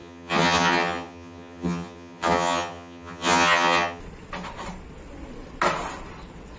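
Carrom striker flicked across a powdered carrom board, clacking into the coins and sending them sliding and knocking against the wooden frame. Several separate shots, the loudest about halfway through.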